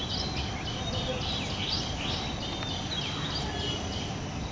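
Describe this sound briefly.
Several birds chirping and calling in a morning chorus: many short, high chirps and whistles scattered throughout, over a steady outdoor background hiss with a thin, steady high tone.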